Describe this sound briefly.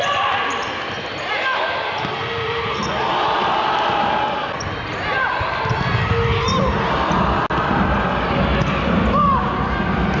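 A futsal ball being kicked and bouncing on a hardwood gym floor, amid indistinct voices of players and spectators, all echoing through a large hall.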